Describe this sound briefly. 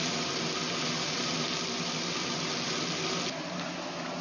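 Steady mechanical hum with a loud hiss over it, the running of a fish-grilling kitchen's equipment.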